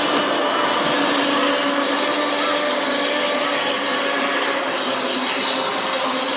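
Radio-controlled racing boats running at speed across the water, their motors giving a steady high whine made of several tones at once.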